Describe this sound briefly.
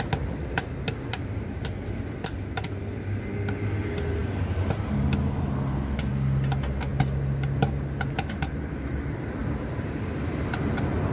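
Corn popping in the steel kettle of a cart-style popcorn machine.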